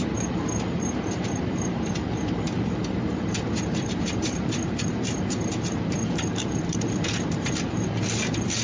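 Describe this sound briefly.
Washers and nuts being fitted onto carriage bolts through zinc-plated slotted steel angle and tightened down with a wrench.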